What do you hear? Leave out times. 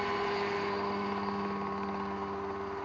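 Mosquito ultralight helicopter running, its engine and rotor giving a steady, even drone.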